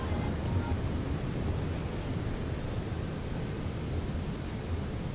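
Steady rushing noise with a low rumble from an alpine coaster cart rolling down its metal track: wind buffeting the microphone as the cart moves.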